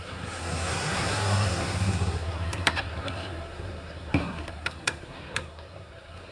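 Epson L1110 inkjet printer's motors whirring for a few seconds as it powers up and drives the feed rollers to push out a jammed sheet of paper, followed by several sharp clicks.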